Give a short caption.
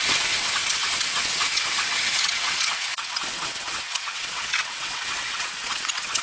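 Modified Daiso hand-pump pressure sprayer spraying thick foam onto a car's rocker panel and underside: a steady hiss with foam and drips pattering onto wet concrete.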